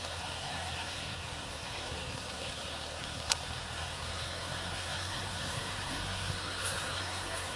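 Distant WAG-7 electric freight locomotive approaching, heard as a steady low hum. Two short sharp clicks stand out, one about a third of the way in and one near the end.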